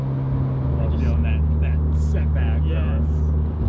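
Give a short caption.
Mitsubishi Lancer Evolution VIII's turbocharged four-cylinder engine under hard acceleration, heard from inside the stripped cabin. The pitch climbs through each gear and drops at each upshift.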